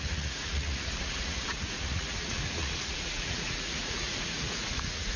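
Wind buffeting the microphone: a loud, uneven low rumble under a steady hiss, cutting off abruptly near the end.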